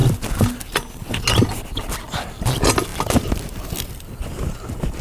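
Sealey TC960 steel manual tyre changer being worked: irregular metal clanks and knocks with scraping as the wheel is shifted on the frame and the bead-breaker lever is pushed down onto the tyre.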